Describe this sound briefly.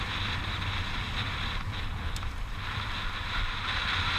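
Wind buffeting the GoPro's microphone as a mountain bike rides fast down a dirt trail, a steady rushing with heavy low rumble, mixed with the tyres rolling over loose dirt.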